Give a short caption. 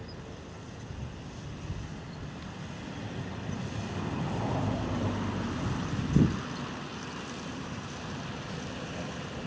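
New Holland T7.270 tractor's diesel engine running steadily under load while pulling a five-furrow plough through the soil.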